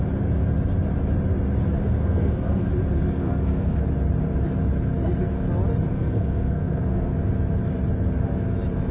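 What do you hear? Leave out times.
A vehicle's engine running at a steady note over low road rumble while driving.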